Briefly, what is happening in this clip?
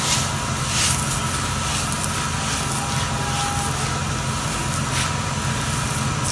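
Hands crumbling and stirring a pile of dry soil, giving irregular soft crackles and rustles, over a steady low hum.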